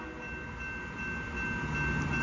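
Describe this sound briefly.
BNSF freight train's locomotive horn sounding for a grade crossing: a series of five blasts, long and short, over the steady rumble of the train.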